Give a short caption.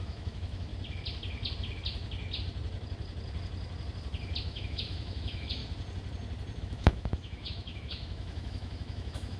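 A bird calling again and again in quick groups of three or four short, high, falling notes, over a steady low rumble.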